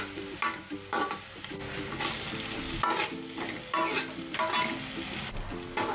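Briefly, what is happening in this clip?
Metal spoon stirring and scraping chopped garlic and sliced onion in a metal wok as they fry: repeated sharp clinks and scrapes of metal on metal over the sizzle of the oil.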